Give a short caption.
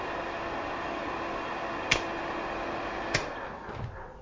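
1965 Fema RSW-1 hair dryer with a SAZ-2 motor running steadily and blowing warm air.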